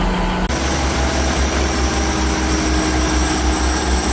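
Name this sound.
diesel train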